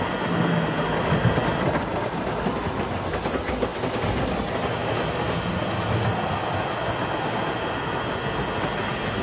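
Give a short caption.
Standard Gauge electric toy train running around the layout: a steady motor whine over wheels rolling on three-rail tin-plate track.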